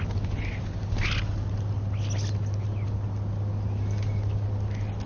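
European starlings feeding in a crowded flock, giving several short harsh calls, the loudest near the end, over a steady low hum.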